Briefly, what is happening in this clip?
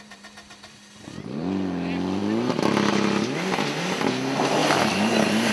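Rally car engines revving hard at full throttle, their pitch climbing and dropping again and again through the gear changes.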